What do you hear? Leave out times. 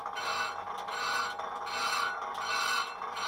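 A carbide-tipped lathe tool skimming the face of a cast-iron Jeep Cherokee XJ front brake disc spinning on an old South Bend lathe.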